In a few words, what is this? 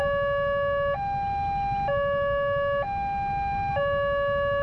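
crossing alarm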